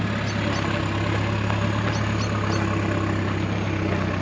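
A motor vehicle's engine running steadily at low revs, a constant low hum.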